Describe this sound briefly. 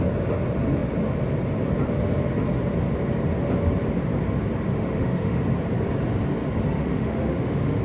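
New York City L train subway car heard from inside by the door: a steady, loud rumble and hum of the train.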